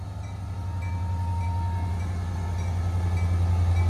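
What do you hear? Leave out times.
Norfolk Southern six-axle diesel locomotive passing close, its engine a steady low drone.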